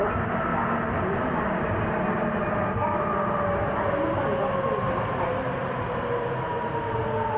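Sapporo Municipal Subway 9000 series train running, heard from inside the car: the whine of its Hitachi IGBT VVVF inverter and traction motors slowly falls in pitch as the train slows, over a steady running rumble.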